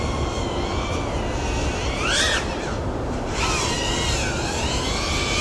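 FPV quadcopter's motors whining in flight, the pitch rising and falling with the throttle, with a louder sweep up and back down about two seconds in. A low steady rumble sits underneath.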